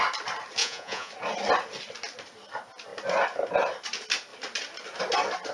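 Two dogs play-wrestling on a couch, with dog vocal noises coming in a string of short bursts.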